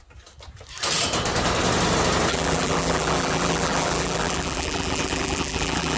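Troy-Bilt Storm 2420 snowblower's single-cylinder engine being pull-started in the cold. It catches on the first pull about a second in and then runs steadily.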